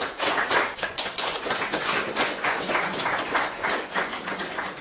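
Audience applauding: many hands clapping in a dense patter that starts all at once and begins to die away near the end.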